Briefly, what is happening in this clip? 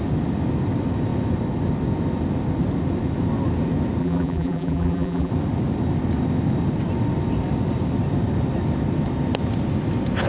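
Steady roar of jet engines and rushing air heard inside an Airbus A321neo cabin on approach, from its CFM LEAP-1A turbofans, with a steady low hum running through it.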